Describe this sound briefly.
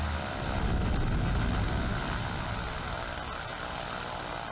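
Pipistrel Panthera light aircraft's engine and propeller running on the ground as it taxis.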